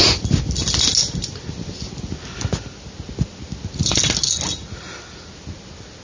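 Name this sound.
dog collar tag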